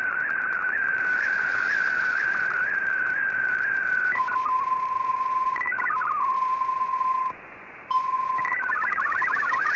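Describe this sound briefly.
Shortwave digital-mode audio from an Icom IC-R8600 receiver: an MFSK picture transmission, a single warbling tone whose pitch shifts with the image brightness, over receiver hiss.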